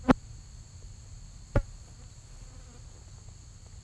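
Steady high-pitched chirring of crickets or other insects in the grass, with two sharp clicks about a second and a half apart, the first just after the start, louder than the chirring.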